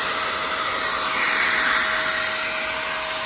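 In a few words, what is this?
electric motor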